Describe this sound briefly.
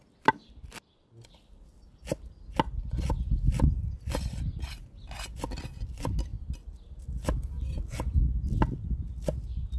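Large kitchen knife chopping green onions on a wooden cutting board: a run of sharp, irregular knocks that grow quicker and denser.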